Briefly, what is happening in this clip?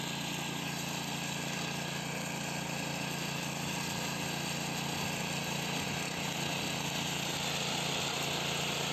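Ruris 7800 walk-behind tractor engine running steadily under load, driving its front mowing attachment through tall grass; it runs well after some adjustments.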